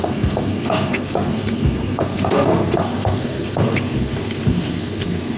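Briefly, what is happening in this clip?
Chicken pieces frying with garlic and spices in oil in a wok: a steady sizzle dotted with frequent sharp crackles and clicks.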